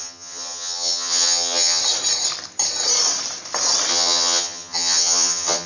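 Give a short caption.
Metal spoon scraping across a pan and stirring puffed lotus seeds (makhana) as they roast in ghee.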